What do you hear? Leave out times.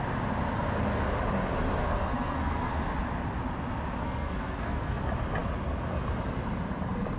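Road traffic passing on a city street.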